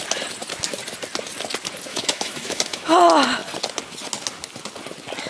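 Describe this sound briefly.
Hooves of a ridden pony clattering steadily and quickly on a loose gravel track.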